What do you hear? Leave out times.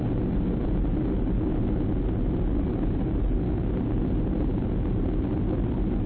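Boeing 737-200's Pratt & Whitney JT8D turbofan engines and airframe noise heard from inside the cabin, a steady low roar as the airliner rolls along the ground after landing.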